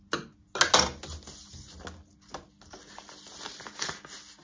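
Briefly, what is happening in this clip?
Scissors snipping and the stiff waterproof fabric of a cut-up Wickelfisch swim bag being handled, heard as a series of separate snips and crinkly rustles.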